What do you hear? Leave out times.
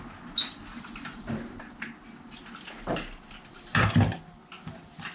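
Small metallic clicks and scrapes of a thin screwdriver working at a partly dismantled Sachs Maillard freewheel on a bicycle rear hub.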